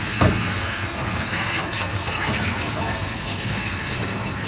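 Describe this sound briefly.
Water spraying steadily from a hand-held hose nozzle onto a wet dog's coat in a stainless steel grooming tub, rinsing out the shampoo.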